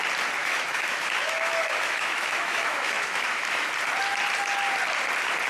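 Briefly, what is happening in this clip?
Audience applauding steadily, a dense even clatter of clapping hands.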